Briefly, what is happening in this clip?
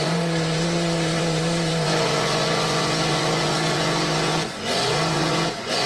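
Mud truck's engine held at high revs as it churns through a mud pit, tires spinning and throwing mud.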